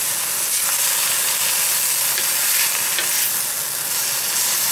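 Chicken and vegetables sizzling in a hot carbon-steel wok, with a steady frying hiss and a few light scrapes and taps as a bamboo spatula stirs and tosses the food.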